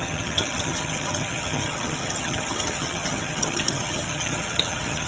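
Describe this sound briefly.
Chicken vadai deep-frying in hot oil in a pan: a steady sizzle of bubbling oil with scattered small crackles, over a low steady hum.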